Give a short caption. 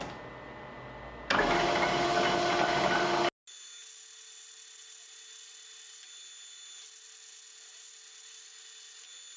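A few metallic knocks as a stainless steel strip is handled at a powered slip-roll machine.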